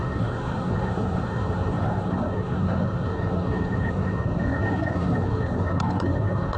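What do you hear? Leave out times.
Steady low rumble heard from inside a parked vehicle's cabin in light rain, with a faint steady high whine. A few sharp ticks of raindrops hit the body.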